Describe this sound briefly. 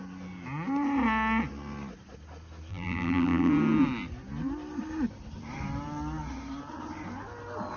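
Several beef cattle mooing, one call after another and often overlapping.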